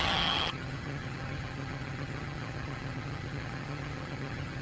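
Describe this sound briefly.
12-valve Cummins diesel running on a hub dyno.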